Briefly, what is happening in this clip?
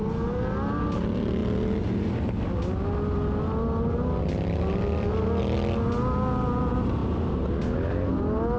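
Several Harley-Davidson motorcycle engines running together and being revved, their pitch rising and falling again and again over a steady low rumble.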